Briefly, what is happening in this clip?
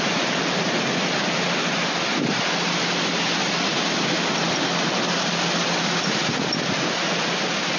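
Small waves breaking and washing up a sandy beach.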